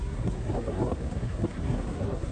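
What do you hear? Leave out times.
An open utility vehicle driving along a dirt field track.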